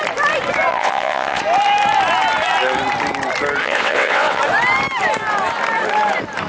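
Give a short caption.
Spectators shouting and cheering a runner in to the finish, several raised voices overlapping.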